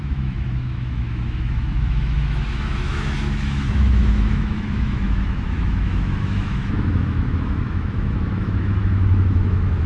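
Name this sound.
traffic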